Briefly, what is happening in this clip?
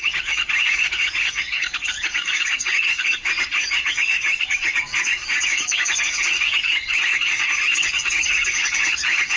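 Recorded bird calls played nonstop from a small speaker as a lure for trapping birds with lime: steady, high-pitched, many rapid notes.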